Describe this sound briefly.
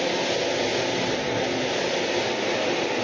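Walk-behind floor sanding machine running steadily as it sands a wooden floor, a loud continuous noise of motor and abrasive on wood.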